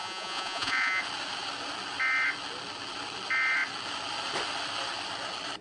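Emergency Alert System end-of-message code played through a Sangean HD radio's speaker: three short, identical bursts of warbling two-tone data, about a second and a half apart, over steady broadcast hiss. They mark the end of the relayed severe thunderstorm warning. The hiss cuts off suddenly near the end.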